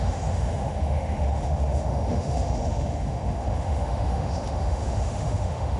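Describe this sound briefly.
Steady outdoor background noise with a low rumble and a few faint, short, high chirps.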